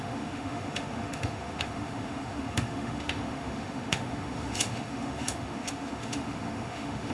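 Light, irregular clicks and taps of a Minolta film camera being picked up and handled, about a dozen over the stretch, over a steady low hum.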